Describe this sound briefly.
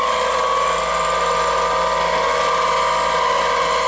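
Milling machine taking a quarter-inch-deep cut in brass: the spindle and cutter make a steady pitched whine.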